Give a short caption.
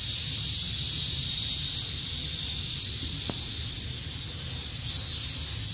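A steady, high, hissing chorus of insects chirping in grass.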